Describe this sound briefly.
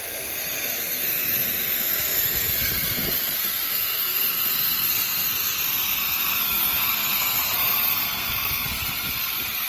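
Kingtech K45 turboprop turbine on a radio-controlled Pilatus PC-6 Porter model in flight: a high turbine whine over a steady roar, its pitch rising and falling as the plane flies around.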